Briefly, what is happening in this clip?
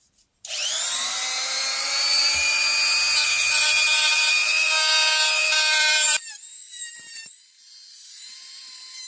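Handheld electric rotary tool with a small saw attachment.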